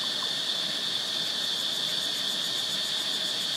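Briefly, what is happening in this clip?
Steady, high-pitched chorus of insects, droning without a break.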